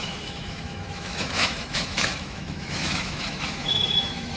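Rustling of grass and a bag being handled as a caught climbing perch is put away, in several short bursts. Near the end come two brief high-pitched chirps.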